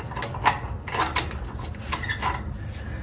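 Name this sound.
spring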